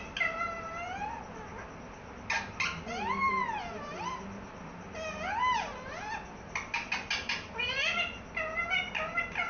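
Indian ringneck parakeet calling: drawn-out calls that swoop up and down in pitch, then a fast run of short, sharp chirps from about six and a half seconds in.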